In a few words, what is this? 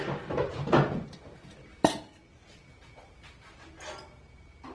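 milk pouring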